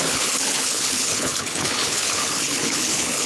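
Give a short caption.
Irregular crunching and crackling of loose trail ground being crushed, with scattered short crunches throughout.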